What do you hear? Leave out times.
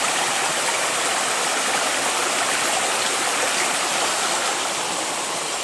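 Small brook running over rocks.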